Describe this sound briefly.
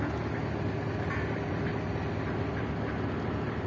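A heavy engine running steadily, a constant low drone.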